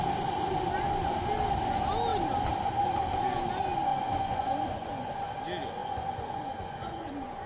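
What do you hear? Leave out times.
Shinkansen and commuter trains running along the tracks below.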